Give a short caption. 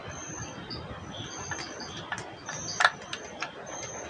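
Scattered sharp clicks and taps from hands and tools handling an under-seat subwoofer's plastic casing, about ten spread irregularly.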